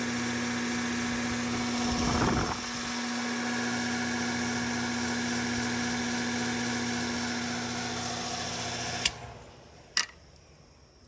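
Air-conditioner condenser unit running with a steady, loud hum from its fan motor, now spinning the right way on a substitute run capacitor; the tech suspects the motor has internal damage from running in reverse for a long time. The hum cuts off suddenly about eight and a half seconds in, followed by a single click.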